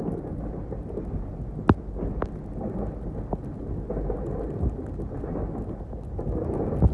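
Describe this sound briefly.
Snow plow truck driving and pushing snow with its front blade, heard from inside the cab: a steady low rumble of the truck and the blade scraping through snow.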